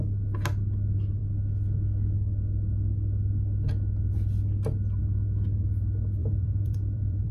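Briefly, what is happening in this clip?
Small plastic LEGO pieces clicking now and then as they are handled and pressed together, a dozen or so short sharp clicks spread out over a steady low hum.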